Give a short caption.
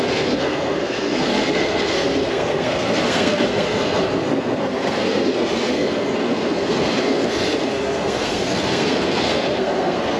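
Freight train cars, tank cars and autoracks, rolling past on the rails.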